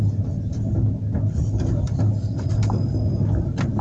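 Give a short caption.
71-911EM low-floor tram running, heard from inside the passenger cabin: a steady low rumble of wheels on rails and drive, with a faint high whine that comes and goes.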